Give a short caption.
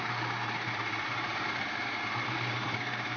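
Electric food processor starting up after a few clicks and running steadily with a constant hum, its slicing disc cutting potatoes into thin slices.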